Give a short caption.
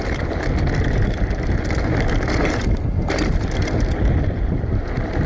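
Mountain bike rattling down a dirt forest trail: tyre noise and wind buffeting the camera microphone, with frequent knocks and clatter from the bike over bumps.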